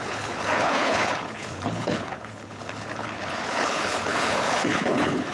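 Plastic tarp crinkling and rustling as it is pulled and tucked over a camper trailer's roof edge, loudest about half a second in, with a few sharp knocks or snaps.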